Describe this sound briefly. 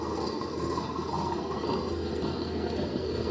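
Sonalika DI 745 III tractor's diesel engine idling steadily.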